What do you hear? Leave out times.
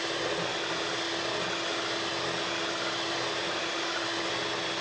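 Sunbeam Mixmaster electric hand mixer running steadily at one speed with a constant motor hum and whine, its beaters whipping thick chocolate frosting in a glass bowl.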